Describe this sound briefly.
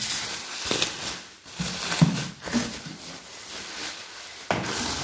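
Bubble wrap and plastic sheeting crinkling and rustling as they are unwrapped by hand from a laptop, in a run of irregular crackles.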